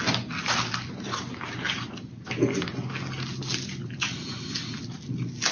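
Close-up eating of snow crab: irregular clicks, cracks and wet smacks of crab shell being broken and chewed.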